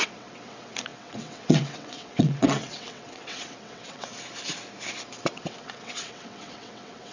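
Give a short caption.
Hands handling pieces of leather and a plastic seat-belt buckle on a table: soft rubbing and rustling with scattered light clicks and several louder knocks, over a faint steady hum.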